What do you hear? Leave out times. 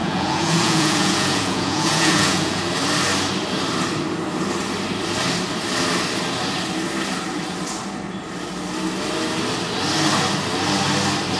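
City traffic heard through a horn-type acoustic listening device: a continuous wash of cars passing, with wavering engine hum and tyre noise swelling and fading over and over.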